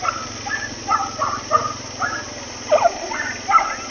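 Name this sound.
francolin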